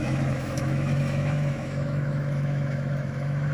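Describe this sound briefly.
Old cargo truck's engine running steadily as it pulls along a muddy dirt track, a constant low engine note.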